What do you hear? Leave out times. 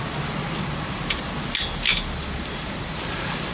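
Scattered light metallic clicks and taps as a seat-pin binder bolt and brake cable hanger are handled and fitted into a steel bicycle frame's seat lug by hand.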